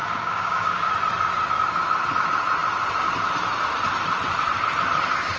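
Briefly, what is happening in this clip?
Märklin H0 model train running on the layout: a steady whine from the locomotive's electric motor over wheel noise on the track.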